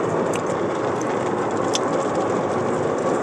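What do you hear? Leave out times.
Automatic car wash heard from inside the car.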